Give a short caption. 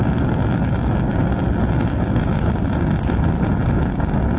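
Long March 6A rocket firing its core-stage engines and solid boosters through liftoff and ascent: a loud, steady, deep rumbling noise that holds level throughout.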